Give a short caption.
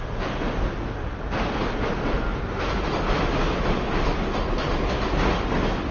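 A #6 subway train running on the elevated Pelham Line along Westchester Avenue: a loud rumble with quick clickety-clack of the wheels over rail joints.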